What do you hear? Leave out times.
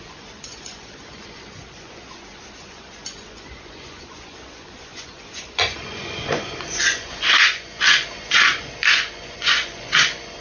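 Meat slices handled on a china plate.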